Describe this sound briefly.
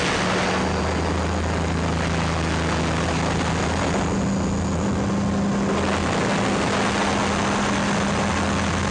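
Align T-Rex 500 electric RC helicopter's rotor and motor heard from a camera on board: a loud, steady low drone with wind rushing over the microphone, the rush swelling and thinning a few times as it manoeuvres.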